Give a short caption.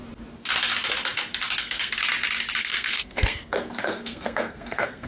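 Long acrylic fingernails tapping and scratching on a plastic lotion bottle.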